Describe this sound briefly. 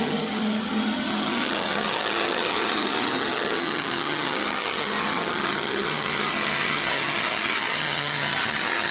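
Ford Mustang GT 5.0-litre V8 running hard under load on a chassis dyno, in two runs. The first is with the stock intake.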